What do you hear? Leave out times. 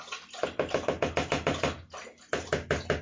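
A spoon stirring thick beef stew in a Tupperware microwave pressure cooker pot.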